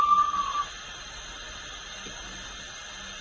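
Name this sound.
model steam locomotive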